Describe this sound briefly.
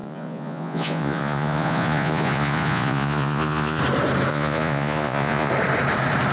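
Loud road traffic.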